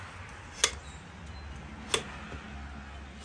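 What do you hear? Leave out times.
Farrier trimming a donkey's hoof: light clicks and scraping of a hoof knife paring the sole.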